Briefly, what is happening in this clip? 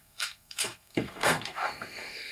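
Knife working on a cable's insulation: a few light clicks and taps.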